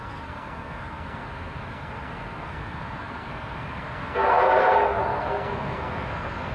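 A distant train's horn sounds one chord-like blast of about a second, about four and a half seconds in, over a faint steady background.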